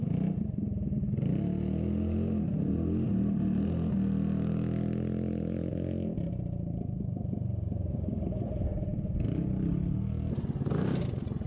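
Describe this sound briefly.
Yerf-Dog go-kart with a stage 4 modified Wildcat 223 single-cylinder engine being driven hard, the engine revving up and down.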